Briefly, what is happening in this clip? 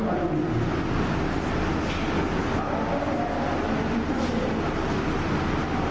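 Steady, loud background noise with a constant low hum and hiss throughout, of a mechanical, traffic-like kind.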